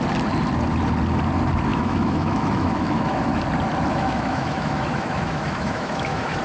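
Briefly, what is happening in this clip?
Shallow river water running steadily over a pebbly bed.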